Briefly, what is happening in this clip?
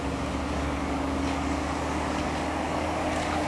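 Fendt 724 Vario tractor's six-cylinder diesel engine running under ploughing load, a steady engine note whose pitch drifts slightly up and down as it pulls a reversible plough.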